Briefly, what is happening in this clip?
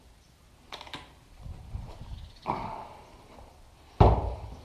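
Close knocks and thuds of a rifle and gear being handled on a concrete block.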